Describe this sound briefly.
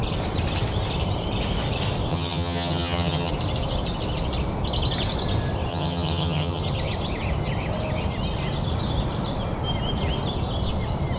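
Small birds chirping over a steady low background noise, ending in a quick run of repeated chirps.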